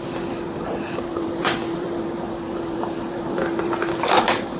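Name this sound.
chip bag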